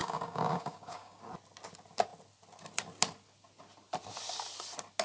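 Wood-grain adhesive paper being handled and smoothed onto a cardboard box: paper rustling at first, then a few light taps and clicks, with a short hissing rub about two-thirds through.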